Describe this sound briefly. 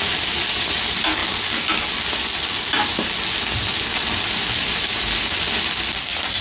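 Beef intestines (small intestine, large intestine and abomasum) and beef heart sizzling on a hot grill plate, a steady hiss, with scattered clicks and scrapes of tongs turning the pieces.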